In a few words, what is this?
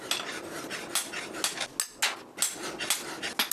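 knife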